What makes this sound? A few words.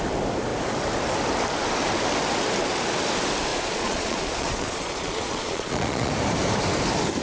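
ocean waves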